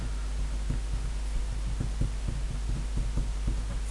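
Pen writing on a sheet of paper on a table: soft, irregular taps and scratches over a steady low hum.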